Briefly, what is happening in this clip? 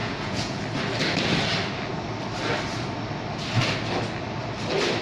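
Demolition noise: gypsum and foam wall panels being pulled off a metal stud frame.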